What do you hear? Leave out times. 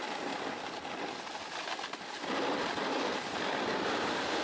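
Snowboard edges scraping and hissing over packed snow through a series of turns.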